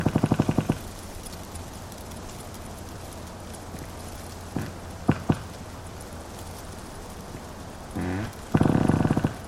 two trees, piramida - creaking trees, dry beech leaves, wind
Maribor, Slovenia